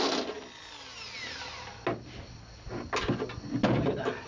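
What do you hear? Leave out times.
Corded electric drill boring into the sheet-steel door pillar of a 1953 Ford F100 cab for the door popper.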